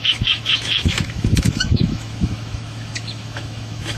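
Rustling, soft knocks and wet handling noises as a large swamp eel is gripped and moved about in grass. A quick run of high bird chirps, about seven a second, stops about a second in. A steady low hum runs through the later part.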